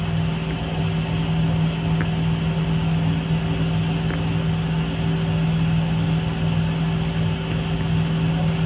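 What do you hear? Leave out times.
Steady mechanical hum with a low droning tone and a hiss of noise over it, unchanging throughout.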